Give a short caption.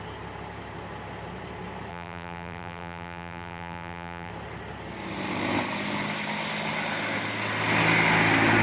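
Heavy-duty wrecker's diesel engine running steadily.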